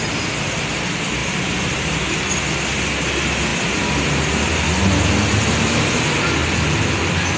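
Steady road-traffic and station background noise: an even hiss with a low hum underneath, with no distinct events standing out.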